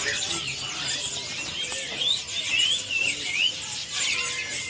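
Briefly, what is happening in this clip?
Many caged birds chirping and whistling at once, a dense mix of short rising and falling calls with an occasional sharper upward whistle.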